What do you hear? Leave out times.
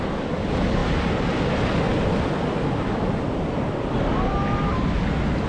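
Ocean surf washing onto a sandy beach, with wind buffeting the microphone in a steady low rumble.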